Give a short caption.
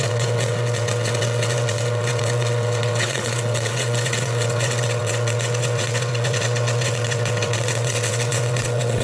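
A Harbor Freight Vulcan Commander 225 transformer 'buzz box' arc welder hums steadily.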